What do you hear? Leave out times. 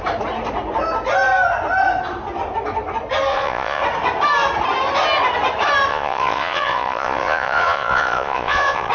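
Aseel chickens in a pen, several clucking and calling over one another.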